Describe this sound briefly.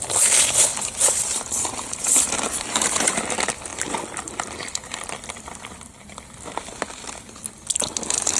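Crunching and rustling of wet gravel and pebbles in a shallow stream bed, stepped on and handled, with a few sharp clicks.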